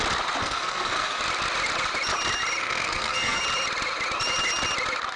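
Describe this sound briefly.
Electric RC crawler driving over forest leaf litter: a dense rattling, scraping noise from its drivetrain and tyres, with a steady motor whine coming and going in four short bursts of throttle.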